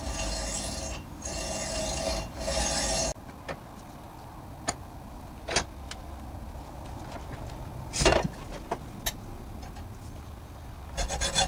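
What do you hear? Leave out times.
Hacksaw cutting through a steel shotgun barrel.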